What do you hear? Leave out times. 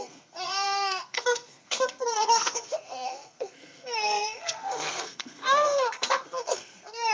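A three-month-old baby laughing hysterically: a run of high, squealing laughs, each rising and falling in pitch, with short gaps between them.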